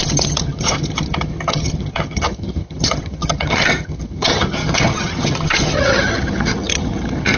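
Irregular clicks, taps and rattles of small hard objects being handled. A steady hiss starts near the end.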